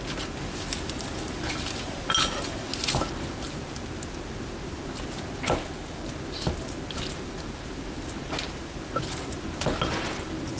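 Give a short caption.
Wooden chopsticks tossing sauced noodles and lettuce in a ceramic bowl: scattered taps and clicks against the bowl with soft squishing.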